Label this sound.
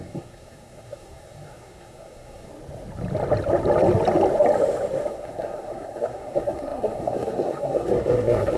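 scuba bubbles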